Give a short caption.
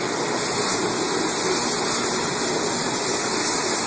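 Turbofan engines of a taxiing twin-engine business jet, a steady rushing jet noise with a high whine.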